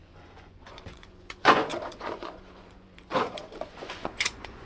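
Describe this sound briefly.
Laugo Arms Alien 9 mm pistol firing single shots.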